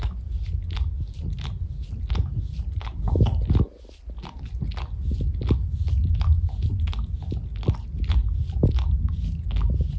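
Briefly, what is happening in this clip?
A French Bulldog licking and nibbling a bare foot up close: a fast, irregular run of wet smacking clicks over a low rumble.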